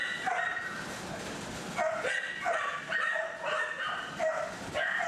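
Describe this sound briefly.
Several kennelled shelter dogs barking and yelping, one call after another without a break.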